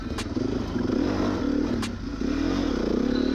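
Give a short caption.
Dirt bike engine running hard, revving up and down continually as the rider works the throttle along the trail, with frequent clattering knocks throughout.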